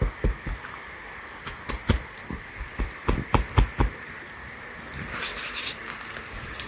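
Hands patting and pressing loose soil on a small mound: soft, irregular taps, several in quick succession about two and a half to three and a half seconds in, then a faint rustle of dirt near the end.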